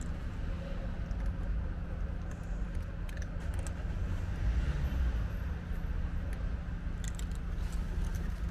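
Cats crunching dry kibble, a few sharp crunches here and there over a steady low rumble and hum.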